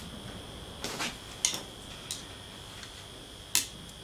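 A few faint clicks and taps of a screwdriver being handled and brought against the steel chuck flange of a mini lathe headstock, the sharpest click about three and a half seconds in. A faint steady high-pitched tone sits underneath.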